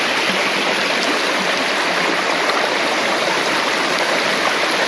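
Steady rushing of the East Fork of the San Gabriel River flowing.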